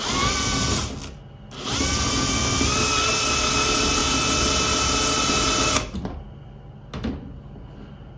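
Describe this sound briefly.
Bosch cordless drill driving stainless steel self-tapping hex screws into sheet metal.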